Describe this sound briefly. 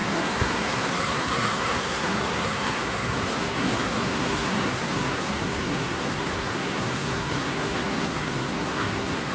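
Steady rain falling: an even hiss with faint, scattered drop ticks.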